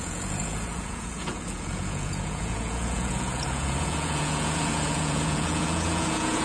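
Mahindra 585 DI XP Plus tractor's four-cylinder diesel engine pulling a fully loaded trolley, a steady drone that grows louder as the tractor approaches.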